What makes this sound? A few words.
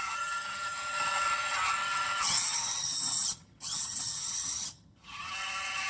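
servo motor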